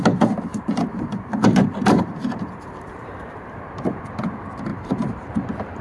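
Plastic trunk-lid trim panel being pressed onto its clips by hand: a few sharp clicks and knocks in the first two seconds or so, then lighter scattered taps and rubs.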